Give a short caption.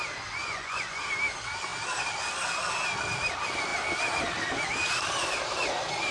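Traxxas Summit RC truck's electric motor whining as it is driven through a creek.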